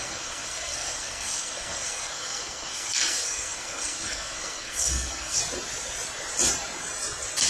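Playing cards being handled and set down on a playmat-covered table: a few short sharp taps, the two loudest about three and six seconds in, over a steady background hiss.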